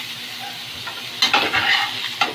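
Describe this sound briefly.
Scrambled egg with sardines frying with a steady low sizzle in a frying pan, while a metal spatula scrapes and clicks against the pan at irregular intervals as the food is stirred and scooped out.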